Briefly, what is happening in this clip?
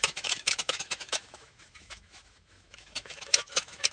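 Sheet-metal shrinker/stretcher machine working the edge of a steel rocker panel piece: a dense run of sharp metallic clicks and clacks as the jaws bite and crimp the metal, with two short pauses. The shrinking gathers the edge so the bent panel dishes in to fit the curve.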